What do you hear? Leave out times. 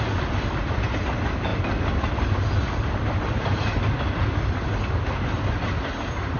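Freight train's double-stack container cars rolling past.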